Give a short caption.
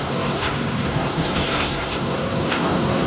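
Compressed-air gravity-feed spray gun hissing as it sprays finish onto a wooden tool chest.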